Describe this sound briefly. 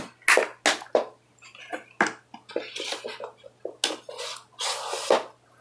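A plastic DVD case in a cardboard slipcover being handled and set down on a wooden table: a series of sharp clicks and knocks with brief rustling and scraping between them.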